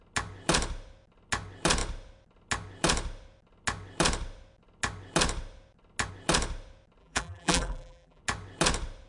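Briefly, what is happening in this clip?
Heavy wooden door being opened and shut over and over.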